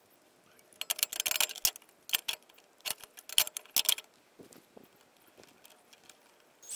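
Small metal parts clinking and rattling for a few seconds as they are handled at an electrical box, then a cordless drill runs loudly for about a second near the end.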